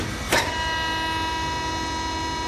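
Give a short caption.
Pneumatic soap stamping machine running with a steady hum made of several even tones, while its air cylinder slowly draws the upper soap mold back.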